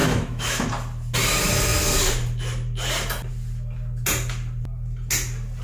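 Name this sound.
cordless drill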